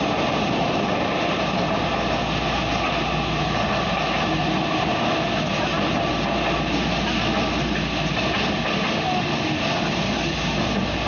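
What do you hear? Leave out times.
Inside a motor car of an Osaka Metro Series 70 linear-motor subway train running at speed through a tunnel: a steady rumble from the wheels on the rails, with a whine of several tones from the drive equipment.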